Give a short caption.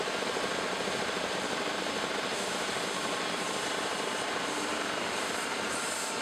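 Woodworking CNC router line and its bag dust collector running with a loud, steady machine din.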